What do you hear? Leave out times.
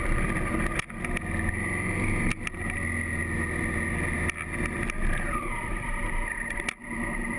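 Honda CRF1000L Africa Twin's 998 cc parallel-twin engine pulling the bike along a dirt track under changing throttle.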